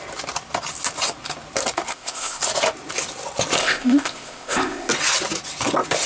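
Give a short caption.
Paper and card being handled: soft rustles and scattered light clicks and taps as a spiral-bound notebook with a kraft card cover is picked up, turned and set down on a cutting mat.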